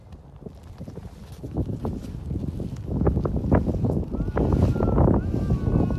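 Plastic sled sliding and scraping over crusted snow as it sets off downhill, a rough crunching that grows louder from about a second in. A high, drawn-out tone joins near the end.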